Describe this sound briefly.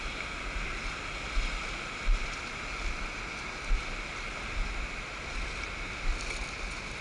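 Small surf washing in shallow sea water, with wind rumbling on the microphone in irregular gusts and occasional splashes from a small sea bass being brought in by hand.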